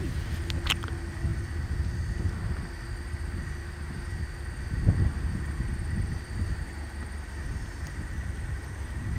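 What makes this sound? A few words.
wind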